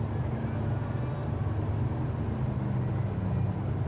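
Outboard motor on a pontoon boat running steadily under way, a low even drone.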